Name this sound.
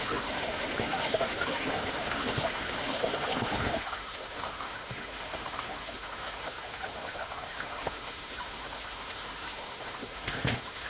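water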